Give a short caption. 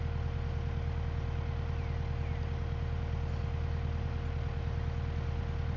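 Engine idling nearby: a steady low drone with an even hum that does not change.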